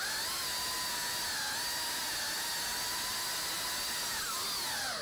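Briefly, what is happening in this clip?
Tiny whoop FPV drone's motors and propellers whining at a high pitch.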